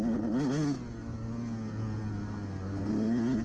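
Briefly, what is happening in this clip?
2018 KTM 150 SX two-stroke motocross bike's engine revving hard and dropping off over and over, the pitch climbing, falling back and climbing again as the throttle is opened and shut and the gears change.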